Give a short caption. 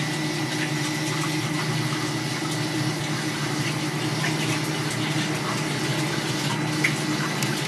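Pump running steadily on a drip-irrigation test rig with water flowing through it: a constant low hum and a thin high whine over a hiss of water.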